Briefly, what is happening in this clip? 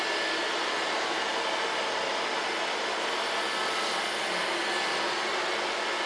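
Liectroux LL-302 robot vacuum cleaner running across a tiled floor: a steady whirring hum with a few faint steady tones, unchanging in level throughout.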